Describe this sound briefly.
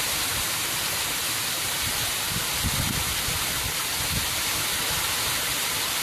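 Waterfall pouring down a rock face and splashing into a rock pool, heard from just behind the falling water: a steady hiss of spray and drops. There are occasional low thumps.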